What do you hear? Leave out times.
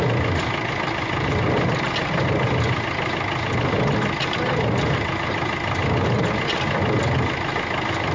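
David Brown Albion square baler running empty, driven by a tractor, with the tractor engine running steadily underneath.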